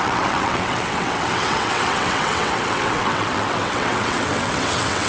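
Diesel locomotive of a commuter train approaching: a steady hiss and rumble, with a low engine drone coming up about two-thirds of the way in.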